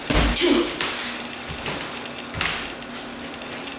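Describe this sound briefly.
Bare feet stepping and landing on a hardwood floor during martial-arts kick practice.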